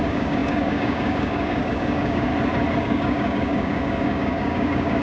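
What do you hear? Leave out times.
Passenger ship's engine droning steadily, heard from the open deck, a constant low hum that does not change.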